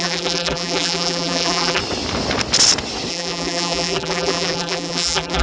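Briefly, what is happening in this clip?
A JR Freight container train hauled by an EH500 electric locomotive passes through a station without stopping.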